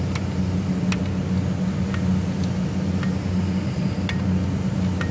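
Steady low machine hum, with a few faint sharp clicks scattered through it.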